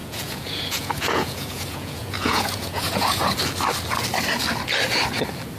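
English Cream Golden Retriever making a string of short, scattered sounds while playing with a stuffed toy. The loudest comes about four and a half seconds in.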